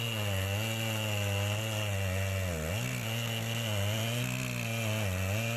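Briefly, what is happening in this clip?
Large chainsaw running under load as it cuts into the base of a big tree trunk, its engine pitch wavering as the bar bites and eases through the wood.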